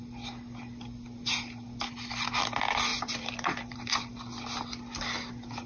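A page of a large picture book being turned by hand: a paper rustle about three seconds in, followed by a sharp click and a couple of lighter rustles as the page is smoothed down. A faint steady hum runs underneath.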